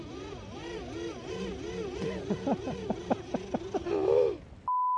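An edited-in warbling tone that rises and falls about twice a second, with a run of sharp clicks over its second half. It cuts off suddenly into silence, then comes a short, loud, steady bleep tone.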